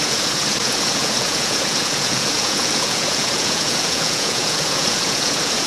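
Steady rush of flowing water, even throughout with no separate splashes.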